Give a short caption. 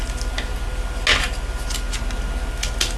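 Light clicks and taps of a Samsung Galaxy S6's parts being handled and pressed back into its frame.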